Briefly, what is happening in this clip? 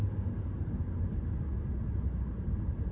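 Car cabin road noise while driving at highway speed: a steady low rumble of engine and tyres.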